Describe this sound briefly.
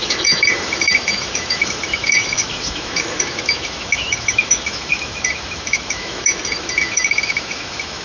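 A small metal bell on a hunting dog's collar jingling in irregular clinks as the dog moves about tracking scent.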